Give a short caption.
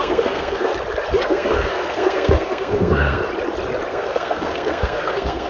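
River current rushing and gurgling steadily.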